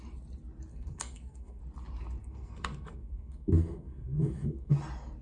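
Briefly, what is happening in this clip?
Scattered light clicks and taps of long fingernails against a clear plastic food tray as fried bone-in fish is picked off the bones by hand, with soft chewing.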